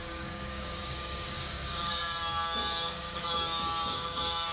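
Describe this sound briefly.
Angle grinder running with a steady whine, its disc grinding the teeth of a Stihl chainsaw chain to sharpen them in several short passes, each pass adding a gritty hiss.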